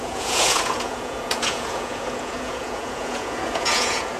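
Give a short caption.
Short rustling bursts, about five of them, from crisp freshly fried nacho chips shifting in a plastic tub as it is handled.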